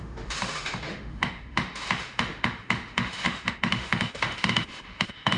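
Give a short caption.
A hammer tapping an oil seal into the rear housing of a BMW E39 M5's Getrag 420G transmission.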